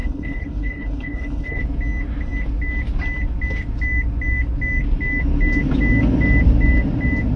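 Dashboard warning beeper in a Toyota Commuter van beeping quickly, about three short high beeps a second, as the van pulls away. Beneath it, the engine and road noise grow louder as it gathers speed.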